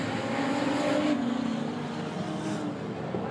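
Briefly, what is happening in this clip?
Several V6 enduro race cars running around a short oval, their engine notes overlapping and rising and falling in pitch as they accelerate and back off.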